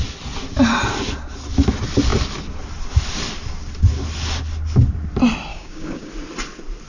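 Canvas drop cloth rustling and being bunched as it is spread and tucked into the floor of a sink cabinet, with several soft thumps of handling against the cabinet.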